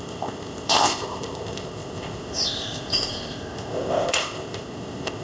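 Thin plastic folder being handled and flexed: a sharp crinkle about half a second in, a short high squeak near the middle, and a couple of light clicks.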